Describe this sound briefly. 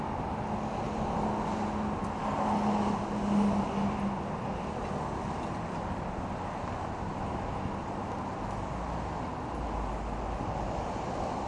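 Emergency vehicle siren arriving over steady street traffic noise.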